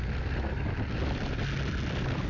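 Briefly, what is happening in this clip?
Motorcycle riding at road speed: steady engine drone mixed with heavy wind rush on the microphone.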